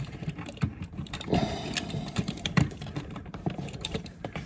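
Screwdriver driving the mounting screws of new light switches into a metal gang box: light, irregular clicks and taps of the bit on the screws and the switches' metal straps.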